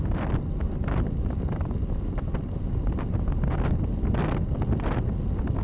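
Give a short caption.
Wind buffeting the microphone of a rear-facing bike-mounted camera while riding at speed: a loud, steady low rumble broken by frequent gusty bursts.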